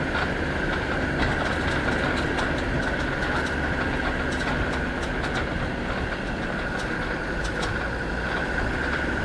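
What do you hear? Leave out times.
Land Rover Defender 90 TD5's five-cylinder turbo diesel running steadily as it drives along a rough dirt track, with a steady high-pitched whine and frequent short rattles and knocks.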